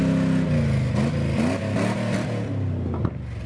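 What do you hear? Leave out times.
Car engines revving hard in a string of short clips of different cars cut together, including a classic Mercedes-Benz rally car. The revs climb and fall again and again.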